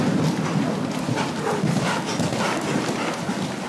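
Hoofbeats of a ridden horse cantering on soft sand arena footing, a quick run of dull thuds as it comes close by.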